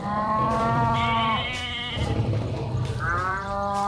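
Two long bleating calls, each about a second and a half, one at the start and one near the end, over a low pulsing background.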